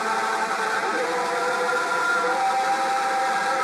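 A church choir, mostly women's voices, singing together and holding long sustained chords.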